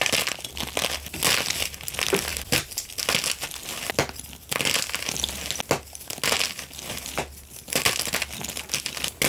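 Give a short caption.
Blocks of gym chalk being snapped and crushed by hand: an irregular run of sharp snaps and crunches over a continuous crumbling crackle of breaking chalk.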